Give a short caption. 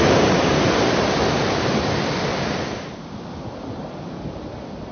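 Ocean surf breaking on a sandy beach.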